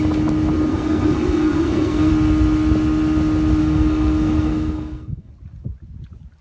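Small boat's outboard motor running steadily under way, a constant hum with wind on the microphone. It cuts off abruptly about four and a half seconds in, leaving only faint wind.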